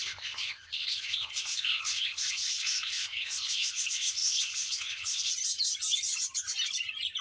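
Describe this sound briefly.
A flock of budgerigars chattering nonstop, a dense mix of high warbles, chirps and squawks.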